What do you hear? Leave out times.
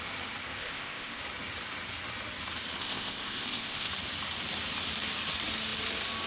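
N-gauge model train running along the track.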